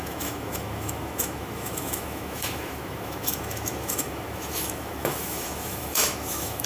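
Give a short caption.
Large tailor's shears cutting cotton fabric, trimming the seam allowance of a sewn neckline: soft snipping over a low steady hum.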